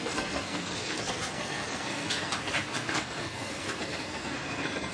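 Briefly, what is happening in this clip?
Long intermodal freight train's wagons rolling past at close range, wheels clattering steadily over the rails.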